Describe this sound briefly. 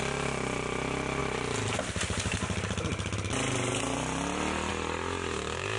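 Dirt bike engine ridden slowly over rough ground, its revs rising and falling with the throttle.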